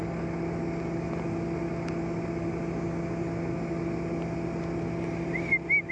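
Steady drone of a vehicle's engine and road noise, with a constant low hum. About five and a half seconds in come a few short high chirps.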